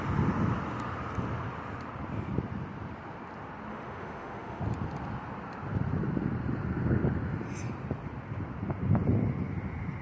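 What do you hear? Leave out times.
Passing road traffic, a low rumble that swells and fades as vehicles go by, with wind buffeting the phone's microphone.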